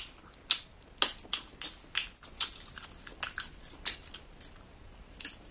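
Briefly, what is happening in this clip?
A person chewing and biting crunchy food close to the microphone.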